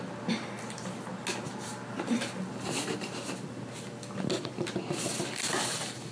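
African grey parrot scuffling on a paper folder over a pencil: light rustles and taps from its feet, beak and the paper, with a few louder rustling bursts in the second half as it flaps its wings.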